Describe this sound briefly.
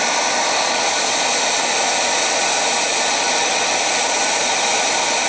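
Old vacuum cleaner running at full suction through a cyclone dust-separator attachment: a loud, steady rush of air with a high whine.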